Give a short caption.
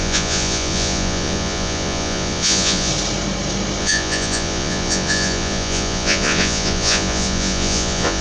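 A spoon and ceramic mugs clinking and clattering at irregular moments, a few clinks with a brief ring, as sugar goes into ginger tea. A steady low hum runs underneath.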